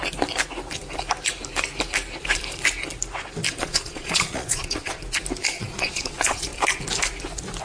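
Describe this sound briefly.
Close-miked chewing and wet mouth sounds of a person eating mutton curry and rice.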